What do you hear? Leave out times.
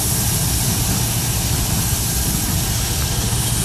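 Diesel-electric locomotives, a GE Dash 9-40C leading an EMD SD60E, running light along the track: a steady low diesel engine rumble with an even hiss over it.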